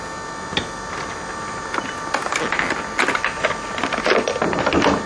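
Irregular small clicks and light knocks of hand tools and parts being handled during motorcycle grip work. There is a single click about a second in, then a quick run of clicks over the last few seconds, with a sharper knock near the end.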